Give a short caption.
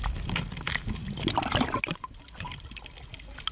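Underwater water noise from a spearfisher's camera: gurgling and water movement with scattered sharp clicks and knocks, swelling louder several times.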